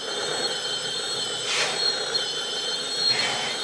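Electric hydraulic pump of a 1/14 RC hydraulic bulldozer running with a steady high whine while the blade is tilted. Two short hisses come about two and three and a half seconds in.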